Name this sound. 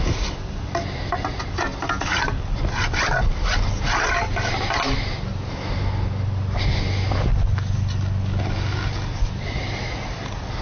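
metal pole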